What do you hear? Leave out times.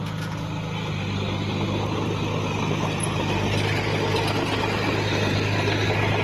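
Heavy diesel engine of a construction machine (truck or bulldozer) running steadily.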